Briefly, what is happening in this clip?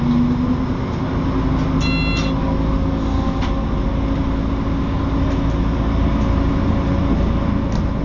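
Underfloor diesel engine of a Kyoto Tango Railway diesel railcar pulling away from a station.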